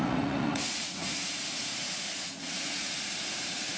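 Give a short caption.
Truck-mounted pothole patching machine working a road crack.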